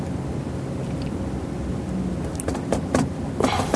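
Steady low room hum, with a few short clicks of laptop keys being typed in the second half.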